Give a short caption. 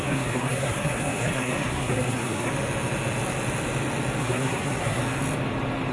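TIG welding arc burning steadily while filler rod is fed in, a continuous hiss over a low hum.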